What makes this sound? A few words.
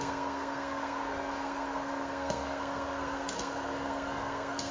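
popcorn popping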